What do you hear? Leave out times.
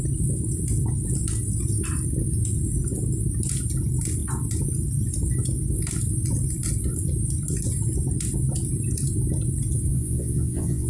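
Oak, beech and hornbeam logs burning in the firebox of a natural-draft solid-fuel boiler: a steady low rumble of the flames with scattered sharp crackles and pops from the wood.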